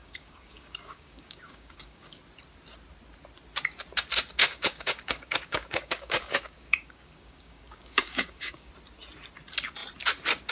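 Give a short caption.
A person chewing close to the microphone.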